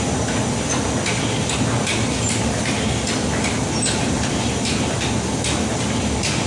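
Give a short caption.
Refurbished Simonazzi rotary bottle filler running with no bottles: a steady mechanical hum with many quick, regular clicks from its turning carousel and star wheels.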